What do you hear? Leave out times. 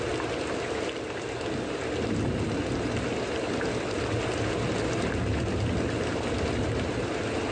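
Steady rain falling on a house roof and its gutter, a dense, even patter that never lets up.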